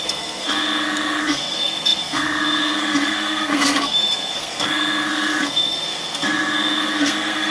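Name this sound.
3D printer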